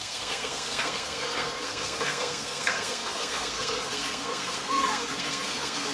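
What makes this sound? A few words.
water tap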